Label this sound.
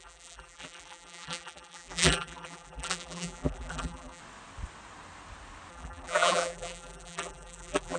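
leaves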